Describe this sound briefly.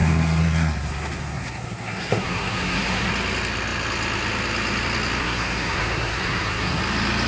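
John Deere 8100 tractor's six-cylinder diesel engine running under load while hauling a full trailer of sugar beets, its pitch shifting up and down.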